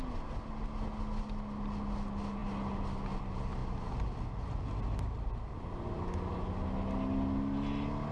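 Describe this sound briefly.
Subaru BRZ's flat-four engine heard from inside the cabin at track speed, its pitch falling and rising several times with throttle and gear changes, under a heavy, steady rumble of road and wind noise.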